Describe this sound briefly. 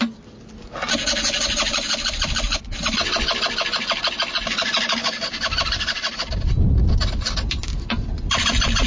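Wooden frame saw cutting by hand through a wooden block, in quick rhythmic back-and-forth rasping strokes. The sawing stops briefly several times and starts again.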